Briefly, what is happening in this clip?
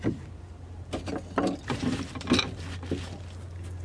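Pine shims and boards being handled and fitted against a wooden trailer frame: scattered knocks and clicks of wood on wood.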